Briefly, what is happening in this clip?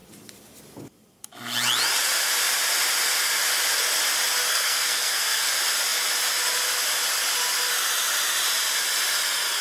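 Domino joiner cutting mortises in red oak. A few light taps and clicks come first.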